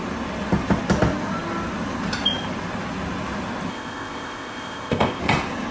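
Steady hiss of a gas hob burner under a pot of boiling spaghetti water, with a few sharp knocks of a utensil against the pot about half a second in, and a couple of clanks from the pot lid near the end.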